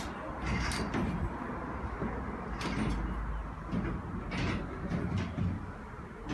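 Foosball table rods being slid and spun through their bearings, giving several irregular rattling swishes with sharp knocks of the figures striking the ball, over a steady low rumble.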